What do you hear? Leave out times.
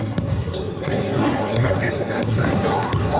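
A basketball bouncing repeatedly on a hardwood gym floor, mixed with indistinct voices of players and onlookers calling out.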